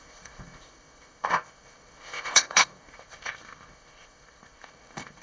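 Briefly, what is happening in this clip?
Scattered light clinks and knocks of dishes and kitchen utensils.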